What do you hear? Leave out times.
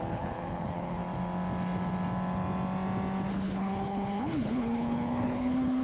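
Motorcycle engine running under way.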